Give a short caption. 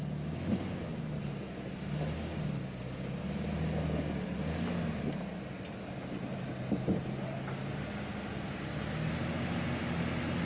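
Lifted Isuzu Trooper's engine revving up and down in short bursts as it crawls over rock ledges, with a few sharp knocks along the way.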